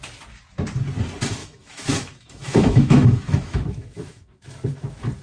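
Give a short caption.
Groceries and their plastic packaging rustling and knocking as they are put away in a fridge.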